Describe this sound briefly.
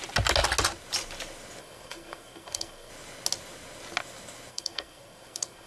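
Computer keyboard keys and mouse buttons clicking in scattered taps.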